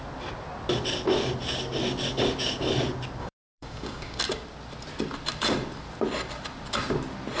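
A steel chisel rubbed back and forth in short strokes on a wet 1000/400-grit combination whetstone. After a brief cut-off, the freshly sharpened chisel pares into a pine board in a series of short, sharp slicing cuts.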